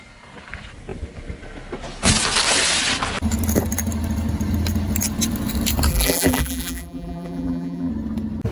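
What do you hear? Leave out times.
A car tyre rolling over small objects and crushing them, in a string of short clips that cut abruptly: bursts of crackling and crunching, a single sharp crack, and the car's engine running low in between.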